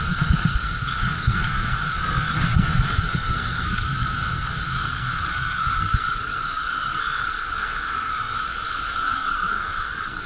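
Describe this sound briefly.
Bicycle rolling over a snowy, rutted path, heard through a handlebar-mounted camera.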